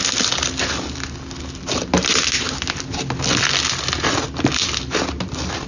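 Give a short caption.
Thick, fluffy pink slime being pressed, pulled apart and folded by hand, giving faint sticky crackling and tearing sounds with many small clicks.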